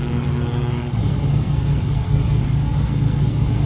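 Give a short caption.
120 mm PC cooling fans running, recorded with a microphone right at the hub. First comes a Corsair 120 mm fan at 1700 RPM, a steady hum with a stack of whining tones.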